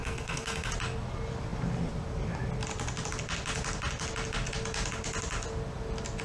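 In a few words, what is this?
computer clicking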